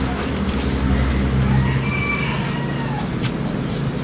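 A rooster crowing once, a drawn-out call that rises and falls, about two seconds in, over a low hum.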